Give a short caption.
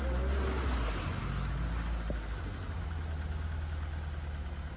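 Off-road vehicle's engine running hard in low gear, revving up and dropping back several times.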